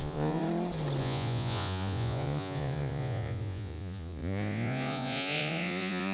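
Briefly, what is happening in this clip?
Rally car engines revving hard as cars pass on a gravel stage. The engine note climbs and drops again and again with gear changes, over several passes one after another.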